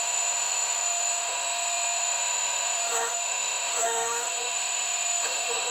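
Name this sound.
hydraulic pump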